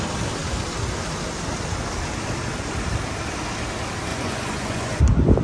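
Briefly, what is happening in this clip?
A steady outdoor hiss.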